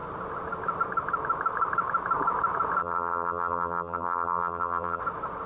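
Singing bowl ringing with a steady high tone that wavers in a fast, even pulse of about eight beats a second. The tone swells after about a second, fades gradually and cuts off shortly before the end.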